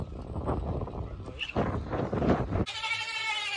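Wind rushing over the microphone with road noise from an e-bike ridden fast. About two and a half seconds in it cuts to a drawn-out, wavering, bleat-like voice that falls in pitch near the end.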